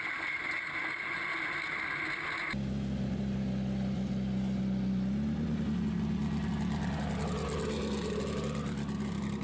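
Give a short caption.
Sand drag buggy's engine running hard.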